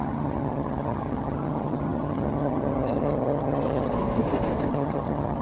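Steady low rumble of a vehicle engine with a level hum running through it, and a few light ticks in the middle.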